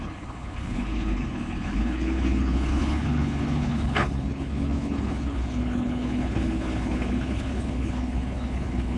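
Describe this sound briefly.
Heavy diesel engines of earthmoving machinery running under load, the engine note rising and falling.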